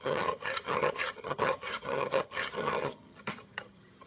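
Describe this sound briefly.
Fast, rasping metal-on-metal scraping strokes, made by a curved steel blade worked back and forth across a steel blade clamped upright in a wooden board, much like filing.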